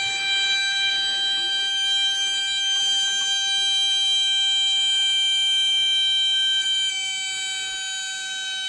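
Pressure regulator on a nitrogen cylinder whistling with a steady high tone as gas flows through it to pressurise an AC line set for a leak test. The whistle dips and cuts off suddenly near the end as the cylinder valve is closed.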